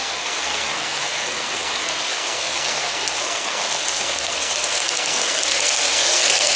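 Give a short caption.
Model train running on plastic track, making a steady rushing clatter of wheels and motor.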